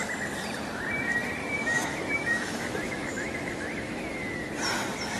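Forest ambience: several small birds chirping and singing in short rising and falling calls over a steady outdoor hiss, with a short soft rush of noise about four and a half seconds in.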